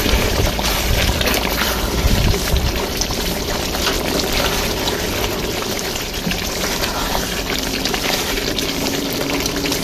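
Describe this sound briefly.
Chicken pieces bubbling and sizzling in thick sauce in a metal wok, stirred with a spatula.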